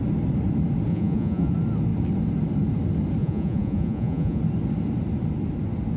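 Steady low rumble of a Boeing 737-800's CFM56 engines and airflow, heard from inside the cabin as the plane comes in to land, easing off slightly near the end.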